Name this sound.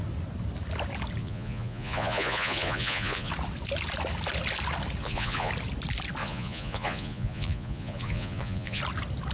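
water splashing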